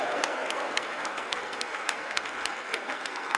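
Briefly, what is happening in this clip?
Sustained applause from a large audience.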